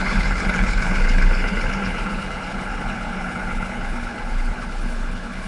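Cars and a bus driving slowly past close by, with a steady engine hum that swells about a second in.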